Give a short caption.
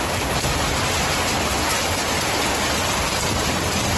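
Heavy thunderstorm rain pouring, a steady even hiss with a few sharper drop taps close by.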